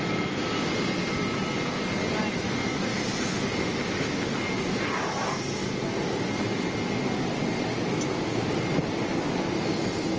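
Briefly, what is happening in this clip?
Steady drone of a Boeing 747-8 airliner cabin, the ventilation and aircraft hum inside the fuselage.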